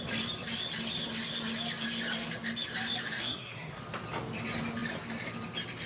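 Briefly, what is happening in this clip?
Kobelco SK330LC excavator working, its Mitsubishi six-cylinder turbo diesel running steadily beneath a continuous high-pitched metallic squeal.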